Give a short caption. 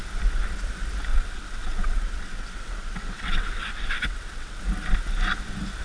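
Skis sliding and scraping over groomed snow, with wind on the camera's microphone.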